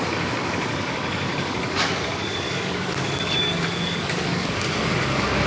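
Steady road traffic noise, with a motor vehicle's low rumble growing louder near the end.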